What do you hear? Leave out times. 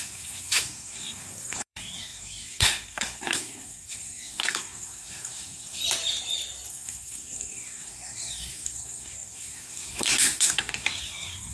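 Outdoor background with scattered sharp clicks and taps, bunched in a few clusters, and occasional faint bird chirps.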